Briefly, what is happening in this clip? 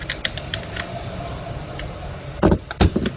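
Scattered sharp clicks and knocks of plastic parts and a metal tool as a laser printer drum unit is taken apart by hand.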